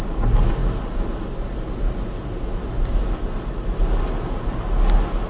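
Steady low rumble of a car driving along the road, heard from inside the cabin: tyre and engine noise.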